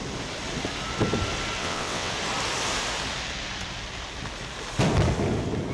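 Aerial firework shells bursting: a lighter bang about half a second in and a loud, deep boom about four and a half seconds in, with a steady rumble and hiss between them.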